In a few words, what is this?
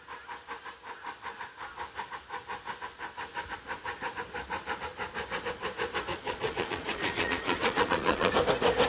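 steam locomotive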